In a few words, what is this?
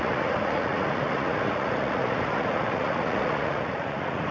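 running water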